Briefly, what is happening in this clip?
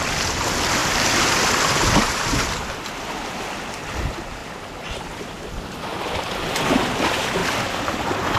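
Waves washing and breaking against jetty rocks, with wind buffeting the microphone. The surf comes in louder surges now and then.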